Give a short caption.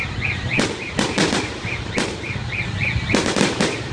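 Aerial firework shells bursting overhead: an irregular series of sharp bangs, about fifteen in all.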